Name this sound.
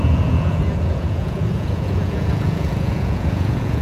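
tugboat engine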